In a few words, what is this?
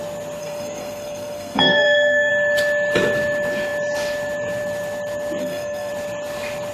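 bell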